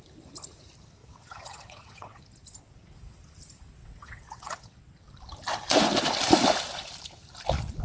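Shallow muddy water sloshing and lightly splashing as a person wades through a flooded paddy. About five and a half seconds in comes a louder splash lasting about a second and a half as she crouches down into the water.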